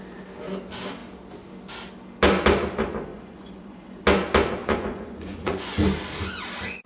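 Wooden kitchen cabinet door knocking and bumping against its frame in three short clusters of knocks, as a toddler sitting inside the cabinet pushes it open and pulls it shut.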